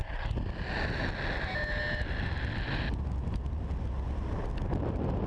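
Wind buffeting the microphone of a camera on a paraglider in flight: a loud, steady low rumble, with a brighter hiss laid over it from just after the start to about halfway through.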